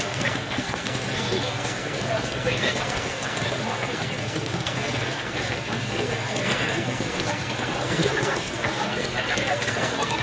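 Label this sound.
crowd chatter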